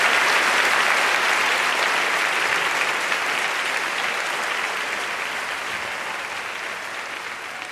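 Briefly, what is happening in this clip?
Concert audience applauding.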